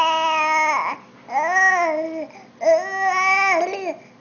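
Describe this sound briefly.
Baby vocalizing loudly between spoonfuls of food.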